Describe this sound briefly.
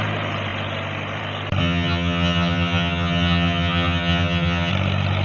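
Tractor engine running steadily with an even low drone.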